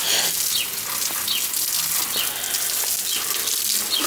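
Garden hose spraying water onto garden plants: a steady hiss of spray with water pattering on leaves, and a few short bird chirps over it.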